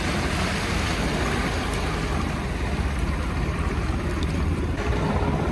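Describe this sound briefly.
Steady rushing of wind and ocean surf, with a low wind rumble on the microphone.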